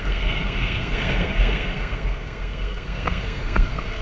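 Off-road motorcycle engine running steadily while riding a bumpy dirt trail, mixed with wind noise on the helmet-mounted microphone. Two sharp knocks come near the end, about half a second apart.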